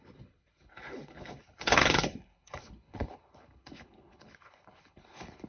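Handling of a disc-bound planner: paper rustling with a few light clicks and knocks, the loudest a brief burst of rustling about two seconds in.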